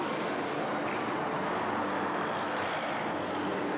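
Road traffic: a steady wash of car noise with a low engine hum underneath.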